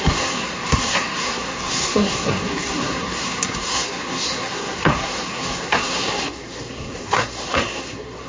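A series of separate sharp knocks and clicks, the loudest about four and a half seconds in and two close together near the end, over a low steady background hum that changes about two-thirds of the way through.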